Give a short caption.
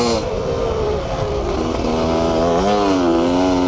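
Beta 300RR two-stroke single-cylinder enduro bike engine being ridden hard, its revs rising and falling over and over as the throttle is worked.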